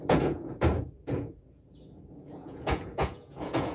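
Footsteps on a concrete floor, about two a second: three steps in the first second and a half, a short pause, then four more near the end.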